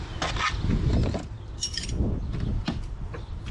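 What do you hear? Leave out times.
Irregular metallic clicks, clinks and knocks of hand tools and engine parts being handled in a car's engine bay, over a steady low rumble.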